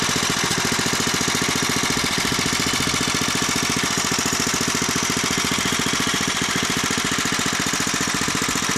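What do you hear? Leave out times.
Freshly rebuilt Norton Villiers F12 small stationary engine running steadily at a low idle, with a rapid even firing beat.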